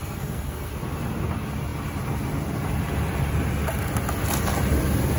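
Diesel engine of a wheel loader running with a low, steady rumble, growing louder as the machine draws closer.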